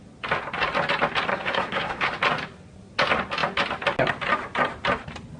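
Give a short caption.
Hard plastic fursuit claws scratching and clacking rapidly against a closed room door, in three bursts with short pauses between them.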